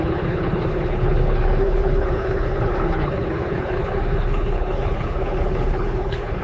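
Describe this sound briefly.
Green John Deere-style compact tractor's diesel engine running from the driver's seat while hauling a round hay bale on the front loader.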